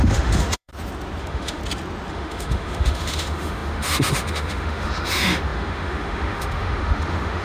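A stick scraping and digging in loose soil, with short scratchy scrapes about three and a half and five seconds in, over a low steady rumble. A louder low bump at the very start cuts off abruptly.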